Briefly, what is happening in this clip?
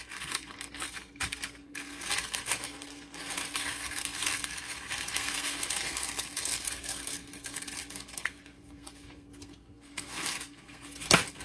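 Plastic bag and wrap crinkling and rustling as hands handle them, on and off.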